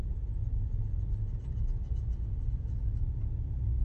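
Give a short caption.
A car driving on an unpaved dirt road: a steady low rumble of engine and tyres on the dirt.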